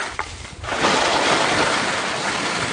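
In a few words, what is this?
wind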